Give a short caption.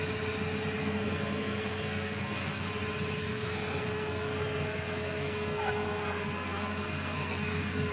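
Excavator's diesel engine running steadily under load, with a steady whine over its low drone.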